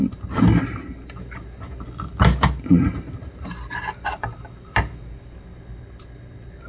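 Small plastic clicks and taps as a sword accessory is worked into the hand of a plastic anime figure, with two sharper clicks about two and a half and five seconds in. Faint murmurs of breath or voice come between the clicks early on.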